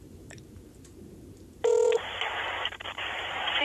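Outgoing phone call heard through a smartphone's speakerphone: mostly near silence, then about halfway through a brief telephone ringing tone that cuts off short as the line opens into a steady, thin phone-line hiss with faint clicks.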